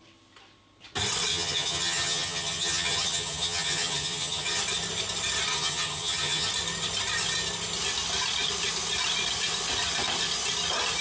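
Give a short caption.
Egg white tipped into a steel mixing bowl with a few clinks and knocks.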